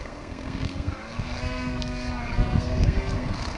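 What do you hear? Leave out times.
Radio-controlled aerobatic model airplane's engine running in flight.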